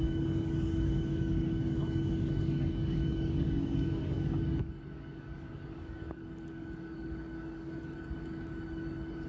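Boeing 737 cabin noise as the jet rolls along the runway after landing: a steady engine and rolling rumble with a steady hum. About halfway through the level drops suddenly and stays lower.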